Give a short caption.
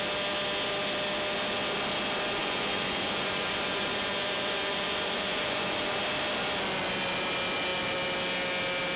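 Radio-controlled model airplane's motor and propeller starting up with a steady whine, heard close up from the plane itself.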